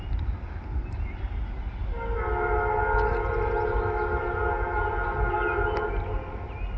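Freight locomotive's multi-chime air horn sounding one long blast of several steady notes together, starting a little over one and a half seconds in and lasting about four seconds, over a steady low rumble.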